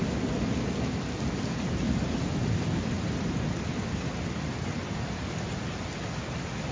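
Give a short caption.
Heavy rain falling steadily, with thunder.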